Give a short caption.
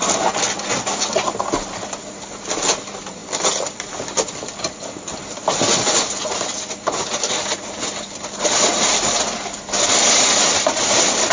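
A kitten's claws scrabbling and scratching on cardboard and wooden boards as it climbs and plays.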